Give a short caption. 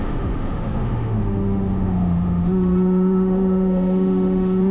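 BMW E36-based Spec3 race car's straight-six engine heard from inside the stripped cockpit at racing speed.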